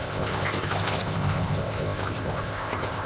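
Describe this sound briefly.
Water rushing and splashing along the hull of a sailing yacht under sail.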